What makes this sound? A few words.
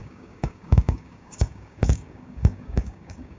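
handling noise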